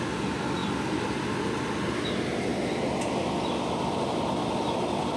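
Steady low mechanical noise, like a machine running, with a faint steady whine above it.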